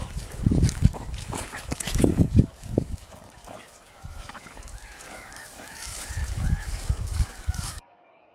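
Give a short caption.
Dogs playing and digging on dry grass: irregular low thumps and rustling.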